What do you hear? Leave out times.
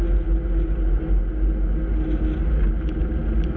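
A small vehicle engine runs at a steady cruising pace, a constant hum with a heavy low rumble of wind and road on the camera's microphone.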